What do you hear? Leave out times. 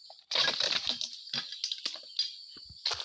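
Dry oil palm fronds rustling and crunching with repeated scraping chops as a pole-mounted palm chisel (dodos) is pushed into frond bases and dragged through cut fronds, in irregular bursts. A steady high insect buzz runs underneath.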